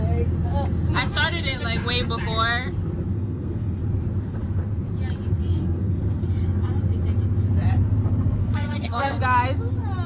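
Bus engine and road noise heard inside the cabin, a steady low rumble. Voices talk over it from about half a second in and again near the end.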